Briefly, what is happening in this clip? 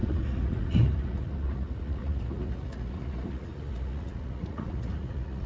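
Car running slowly over a rough, unpaved street, heard from inside the cabin: a steady low rumble of engine and tyres.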